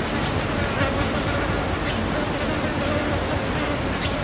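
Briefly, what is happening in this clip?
Short, high, thin chirps, each falling quickly in pitch, from a small animal calling.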